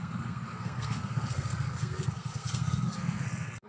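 A small engine running steadily at low speed, with a faint steady whine above it. The sound cuts off abruptly near the end.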